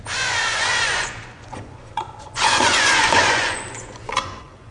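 Power drill running in two bursts of about a second and a half each, its whine wavering as it works, with a few short clicks between and after. It is fitting a Powers Wall-Dog screw anchor, drilling the hole or driving the screw anchor in.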